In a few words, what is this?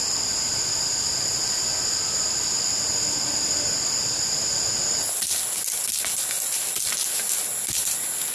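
digging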